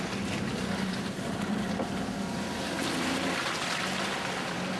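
Off-road vehicle engine running steadily, with a few short clicks and knocks over it.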